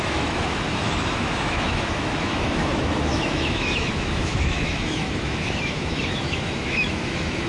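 Small birds chirping in short, quick calls, a cluster of them from about two and a half seconds in, over a steady low outdoor rumble.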